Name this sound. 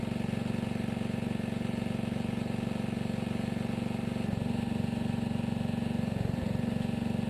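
log splitter engine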